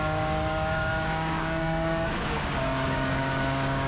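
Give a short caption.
BMW E46 M3 wagon race car's engine heard from inside the car on track, pulling hard with its pitch climbing steadily.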